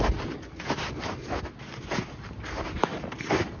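Footsteps walking across wet snow and grass: short, irregular soft steps.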